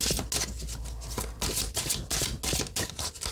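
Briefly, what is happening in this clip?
Oracle cards being shuffled by hand.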